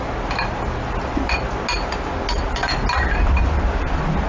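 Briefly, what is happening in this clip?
Metal spoon clinking against a clear bowl while scooping out cooked soy: a dozen or so irregular clinks.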